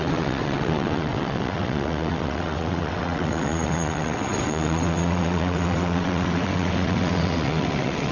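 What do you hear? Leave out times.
Steady low hum of vehicle engine noise with outdoor background noise; the hum shifts in pitch now and then.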